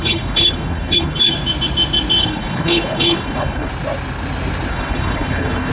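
Tractor horn tooting in a quick run of short beeps for the first three and a half seconds, over the low rumble of tractor diesel engines rolling past at walking pace; after the beeps only the engines are left.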